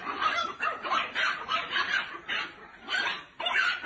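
An animal calling over and over in short calls, about three a second.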